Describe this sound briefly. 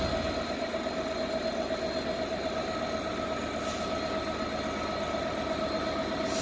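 Diesel freight locomotive with container wagons, its engine running with a deep rumble and a steady high whine over it as it moves slowly through.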